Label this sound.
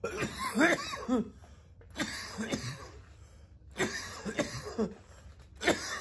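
cough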